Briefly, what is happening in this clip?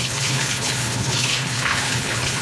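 Pistachio-crusted chicken breast sizzling and crackling in hot oil in a nonstick frying pan, just after being laid in.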